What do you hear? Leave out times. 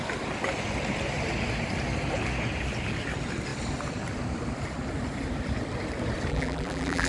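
Steady road traffic noise from cars and buses driving along a city street.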